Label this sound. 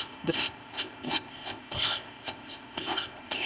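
spatula scraping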